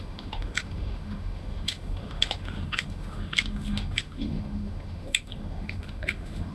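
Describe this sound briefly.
Close-up chewing of a mouthful of shawarma, with irregular small wet clicks and crunches from the mouth over a steady low hum.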